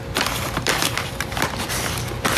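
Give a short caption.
Packaging crinkling and rustling in scattered, irregular crackles and clicks as a cat noses and pushes through an opened box of bagged treats and toys.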